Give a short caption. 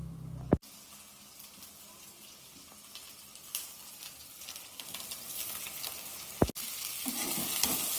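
Sliced potatoes sizzling in hot oil in a wok as they are stirred and turned with a metal spatula.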